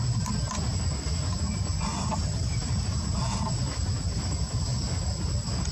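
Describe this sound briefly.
Steady high-pitched drone of forest insects such as cicadas or crickets.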